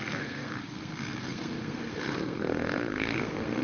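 Motocross dirt bike engines running hard and revving as bikes race over a bumpy dirt track, louder from about two and a half seconds in as a bike comes closer.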